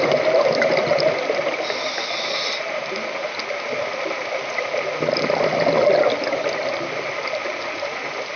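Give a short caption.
Scuba diver breathing through a regulator underwater: three long rushes of exhaled bubbles, with short hissing inhalations between them.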